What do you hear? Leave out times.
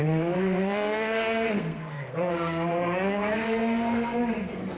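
Rally car engine revving hard on a tight street stage.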